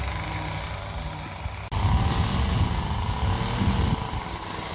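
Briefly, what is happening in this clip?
Small petrol engine of lawn-care equipment running, its pitch wavering up and down.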